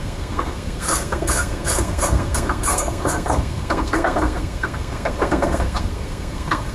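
Hand screwdriver turning sheet metal screws into the steel door edge to fasten the rubber door end seal: faint, irregular scratchy clicks.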